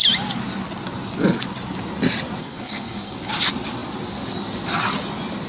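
High-pitched squeaks from a young long-tailed macaque, a quick run of squeals about a quarter second in, then several shorter chirps spread through.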